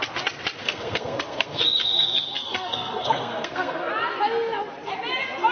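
Handball bouncing and slapping on a sports hall floor in quick knocks, then one referee's whistle blast about one and a half seconds in, lasting about a second. Players' voices echo in the hall throughout.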